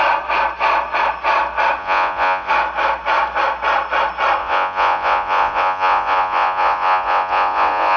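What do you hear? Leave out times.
SoundTraxx Tsunami sound decoder in an HO-scale B&O EM-1 2-8-8-4 Yellowstone model locomotive playing steam exhaust chuffs through its small speaker.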